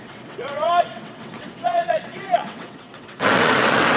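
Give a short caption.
A few short shouted exclamations over quiet outdoor background, rising and falling in pitch.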